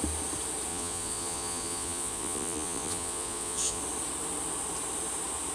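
Night insects chirring in a steady, high-pitched trill.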